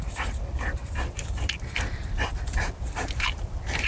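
Boxer dog panting in quick, even breaths, about three a second.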